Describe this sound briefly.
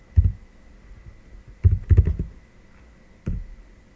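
Computer keyboard being typed on.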